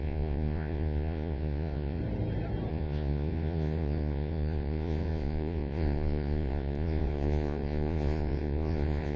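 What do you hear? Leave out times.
City bus engine and road noise heard from inside the passenger cabin.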